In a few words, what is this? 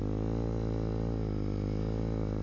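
snow vehicle engine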